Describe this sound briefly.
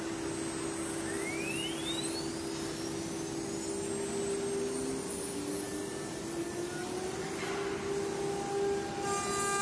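CNC router's 9 kW air-cooled spindle (24,000 rpm) running with a steady high whine while it routes grooves into MDF door panels under the dust-extraction hood.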